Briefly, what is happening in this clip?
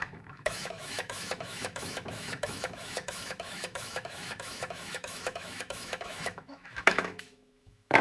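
Two abrasive sharpening stones of a Wicked Edge guided sharpener scraping in fast, even strokes along both sides of a clamped knife blade: a steady rasping rhythm.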